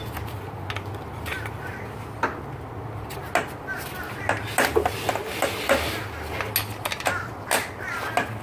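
Metal parts of a stock BMW E46 M3 shifter assembly clicking and clacking as they are handled and fitted against the transmission: a few light ticks at first, then a quick run of sharp clacks from about three seconds in.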